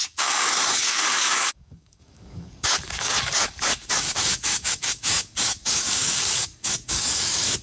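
Ozito compressed-air blow gun hissing as it blows handfuls of dirt, used as makeshift blasting media, against a transmission bell housing. One long blast near the start, a short pause, then a quick run of short trigger blasts, about three or four a second.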